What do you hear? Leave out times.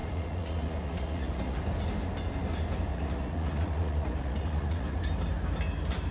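Freight train rolling slowly past: the CSX GP40-3 and ES40DC diesel locomotives go by with a strong, steady low engine drone. Empty propane tank cars follow.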